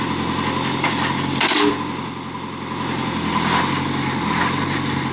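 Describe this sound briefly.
Backhoe loader's diesel engine running steadily, its pitch shifting now and then as the digger works. Over it, the steel bucket scrapes and clatters through soil and broken concrete, with several sharp clatters.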